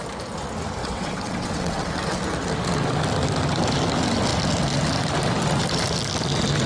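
16mm-scale garden-railway train running along the track, a steady rumble and rattle of wheels on the rails that grows gradually louder as it draws near.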